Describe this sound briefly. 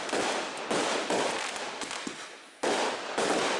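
Fireworks display: a rapid, dense run of aerial shell bangs and crackling.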